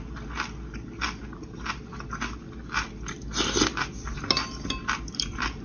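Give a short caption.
Close-up chewing and crunching of food, many small crisp clicks, with occasional sharper clinks of metal chopsticks and a spoon against bowls and containers.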